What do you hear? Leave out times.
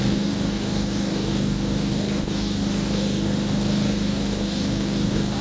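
Boat engine running steadily under loud rushing wake water, recorded on a camera-mounted Comica CVM-V30 Lite shotgun mic.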